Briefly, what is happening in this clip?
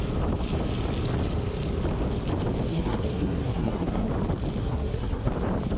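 Moving Yamaha scooter ridden over a wet, rough gravel road: wind buffeting the microphone over the engine running and the tyres rattling on loose stones, with irregular knocks from bumps.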